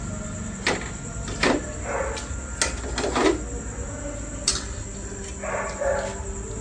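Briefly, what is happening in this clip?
Scattered knocks and short clatters of kitchen handling as boiled pork mesentery is lifted out of an aluminium pot and handled on a cutting board with a cleaver, over a low steady hum.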